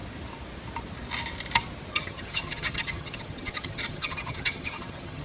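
Molten solder crackling and spitting under the tip of a Mastercraft 25-watt soldering iron on a speaker wire terminal: a faint, irregular scatter of sharp little ticks from about one and a half seconds in until near the end.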